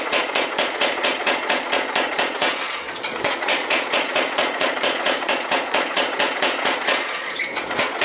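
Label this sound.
power hammer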